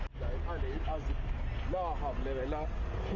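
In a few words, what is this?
motorcycle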